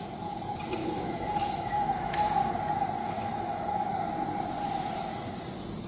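A steady whistle-like tone, wavering slightly in pitch, holds for about six seconds and then stops, with a few light glass clinks over it.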